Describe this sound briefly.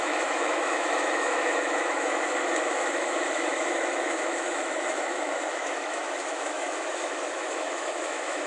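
New Holland combine harvester cutting rice.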